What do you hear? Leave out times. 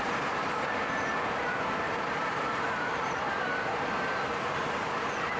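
Steady cabin noise of a moving bus: engine and tyres running on a wet road.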